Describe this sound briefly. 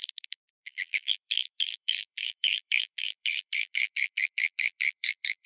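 Edited swiftlet call track: a recording of swiftlets chirping and twittering, played to lure swiftlets into a nesting house. High chirps and rapid clicking trills come in bursts cut by sudden short silences, with nothing in the low range.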